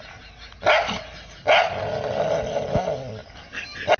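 A dog barking aggressively at its own reflection in a mirror. Two loud barks come about a second in and just under two seconds in, the second drawn out into a growl, then a short bark near the end.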